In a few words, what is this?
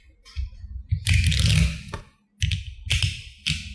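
magnetic balls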